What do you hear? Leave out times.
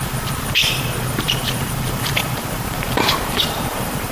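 Tennis ball bouncing on a hard court between points, a scattering of sharp single knocks.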